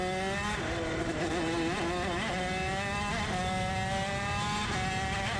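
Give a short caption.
ROK Shifter 125 cc two-stroke kart engine racing hard, its pitch climbing steeply through the revs and dropping back at each gear change or braking, over and over.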